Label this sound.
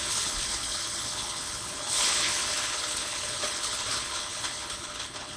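water tap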